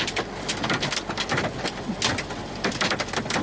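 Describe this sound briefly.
Heavy thunderstorm rain mixed with hail, falling hard: a steady loud hiss with constant sharp taps of drops and hailstones striking.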